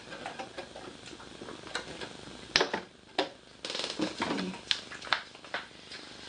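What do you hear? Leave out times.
Irregular knocks, clicks and clinks of a small Daiden portable generator's housing and metal parts being handled and taken apart.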